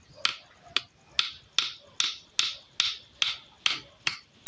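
Hammer driving a nail into a small wooden crosspiece on a stake: steady blows about two and a half a second, each with a short ring.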